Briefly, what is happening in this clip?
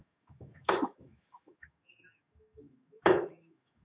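Steel-tip darts striking a Unicorn Eclipse Pro 2 sisal bristle dartboard.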